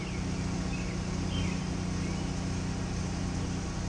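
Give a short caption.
Steady low electrical hum of equipment running during 50 kW DC fast charging of a Spark EV.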